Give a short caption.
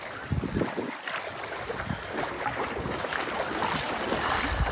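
Legs wading through shallow lake water toward the shore: irregular splashing and sloshing that grows louder as the wader comes closer, over small waves lapping and some wind on the microphone.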